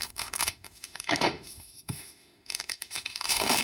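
Foil wrapper of a trading card pack being torn open and crinkled by hand: scattered crackles, a louder tear about one and a half seconds in, and dense crinkling near the end.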